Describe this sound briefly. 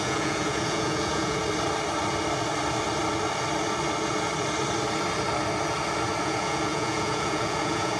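Plumber's gas blowtorch running with a steady, loud hiss, its flame held on a soldered copper pipe joint to heat it further because the solder won't flow: water still in the pipe is keeping the joint from getting hot enough.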